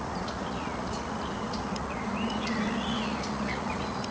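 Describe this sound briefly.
Small songbird singing in short, varied chirping and warbling phrases, over a steady low hum, with a few sharp ticks.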